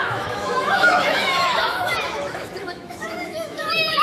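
A crowd of children chattering and calling out at once in a large hall, many high voices overlapping, dipping briefly a little past halfway before picking up again.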